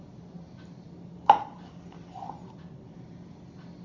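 Handling noise of a toothbrush and drinking glass at a countertop: one sharp clink about one and a half seconds in, a softer knock a second later, over a steady low hum.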